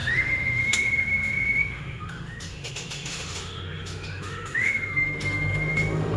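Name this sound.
white-rumped shama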